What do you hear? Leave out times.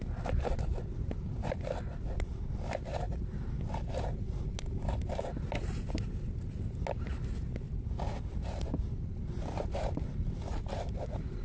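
Kitchen knife slicing tomatoes on a wooden cutting board.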